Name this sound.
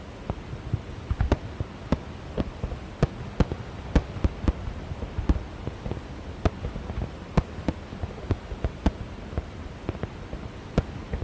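fireworks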